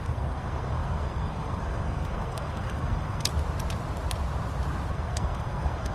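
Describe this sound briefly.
Small stick fire crackling, with scattered sharp pops at irregular intervals, over a steady low rumble of light breeze on the microphone.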